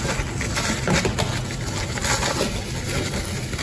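Plastic cling wrap crinkling and rustling as it is peeled off a ball of bread dough by hand, with a few sharper crackles about a second in.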